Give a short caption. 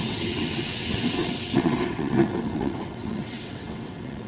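Coaches of a departing express train rolling past, a steady rumble with recurring wheel clatter over the rail joints.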